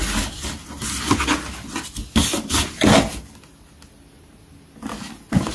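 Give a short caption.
Cardboard shoe box being opened and handled: irregular scraping and rustling.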